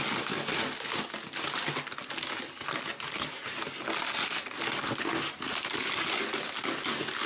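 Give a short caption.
Plastic shipping mailer being torn open and handled, crinkling as the product is pulled out.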